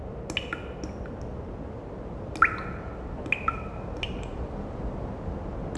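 Water dripping: irregular drops, each a sharp plink with a brief ringing tone, the loudest about two seconds in, over a faint steady hum.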